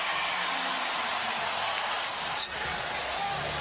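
Basketball arena crowd noise from a game broadcast, a steady wash of many voices, with a single sharp knock close to three seconds in.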